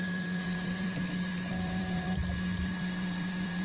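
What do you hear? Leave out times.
Creality Ender 3 3D printer running its homing sequence: a stepper motor whines briefly as the print head travels along the gantry, with a few sharp clicks, over a steady hum.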